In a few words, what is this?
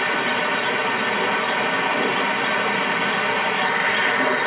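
machine noise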